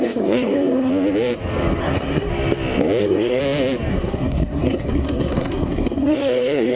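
Husqvarna TC250 two-stroke single-cylinder dirt-bike engine being ridden, its pitch rising and falling over and over as the throttle is opened and rolled off.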